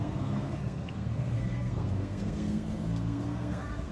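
A motor engine running close by, a low drone that shifts in pitch a few times, with voices of passers-by underneath.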